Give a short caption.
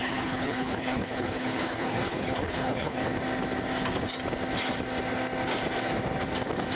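Fishing boat's engine running with a steady drone.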